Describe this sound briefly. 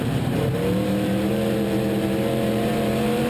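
Oval-track stock car engine heard from inside the cockpit under race load, its pitch climbing steadily along each straight and dropping off as the driver lifts for the turns.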